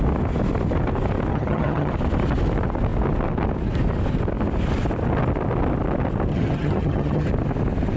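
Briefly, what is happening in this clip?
Steady, loud wind buffeting the microphone of a motorcycle on the move, over the low rumble of the ride.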